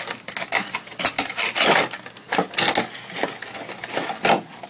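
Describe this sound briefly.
Clear plastic packaging crinkling and snapping as a cardboard sleeve is worked out of it by hand: a string of sharp crackles and clicks.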